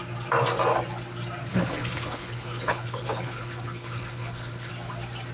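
Thick champorado (glutinous rice in coconut milk) simmering in a pot, giving a few soft bubbling plops and pops, the loudest about half a second in, over a steady low hum.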